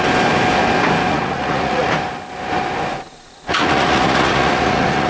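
Steady ventilation and machinery hum of a submarine's interior, with a constant mid-pitched tone running through it. The hum cuts out briefly twice, and after the second, quieter gap it comes back with a sharp click about three and a half seconds in.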